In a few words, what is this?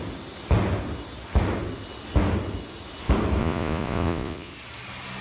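jet engine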